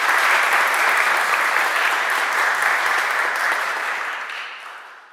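Audience applauding, fading out from about four and a half seconds in and stopping near the end.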